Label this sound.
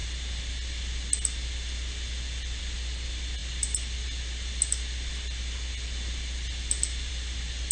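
computer mouse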